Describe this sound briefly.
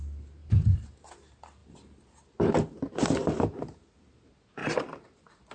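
Scattered clicks, knocks and rustles of hard plastic being handled: a cordless power-tool battery pack and its charger lead being moved about in a plastic tool case. The noises come in irregular clusters.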